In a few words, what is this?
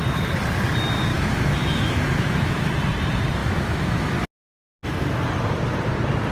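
road traffic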